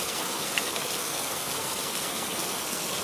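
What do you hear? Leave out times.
Steady rain falling: an even hiss of rain with a few sharper drops now and then.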